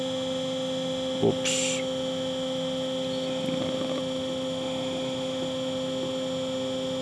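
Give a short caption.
Steady electrical hum of a powered-up CNC lathe standing at idle.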